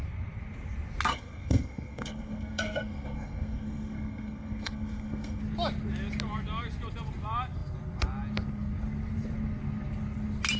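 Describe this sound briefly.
Baseball game sounds: a few sharp ball impacts.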